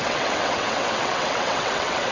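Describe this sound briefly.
Shallow creek rushing over rock ledges, a steady hiss of moving water.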